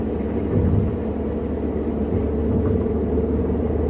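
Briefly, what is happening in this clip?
Car cabin noise while driving: a steady low rumble of engine and tyres on the road.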